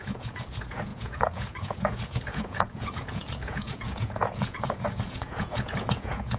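Hand-held stone pestle crushing and grinding fresh chilies on a flat stone grinding slab: repeated irregular stone-on-stone rubbing and knocking strokes.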